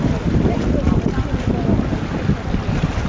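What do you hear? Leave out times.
Wind buffeting the camera's microphone, a loud, uneven low rumble, with faint voices in the background.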